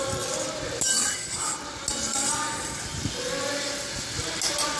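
A metal spatula stirring in a metal kadai, clinking and scraping against the pan. There are several sharp clinks, about a second apart at first and two in quick succession near the end.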